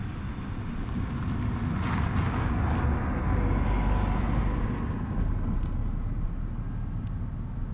Près de l'enclos des chevaux qui sont bien silencieux, le rythme des impulsions électriques.